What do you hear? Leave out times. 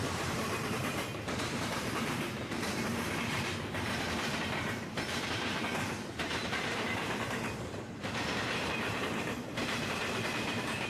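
Double-stack intermodal freight train passing at speed, its steel wheels clacking over the track in a steady repeating rhythm.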